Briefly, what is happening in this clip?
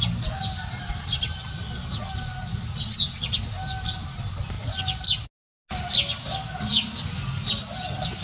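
Birds chirping in many quick, high notes over a regular series of short, lower calls, with a steady low rumble underneath.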